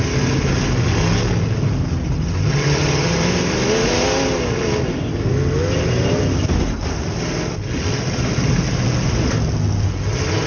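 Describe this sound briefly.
A demolition derby car's V8 engine running hard, heard from inside the car, its pitch repeatedly climbing and falling as it is revved up and backed off.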